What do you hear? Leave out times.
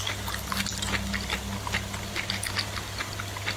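Mouth sounds of a man chewing spicy stir-fried clam meat: many short, irregular small clicks and smacks over a steady low hum.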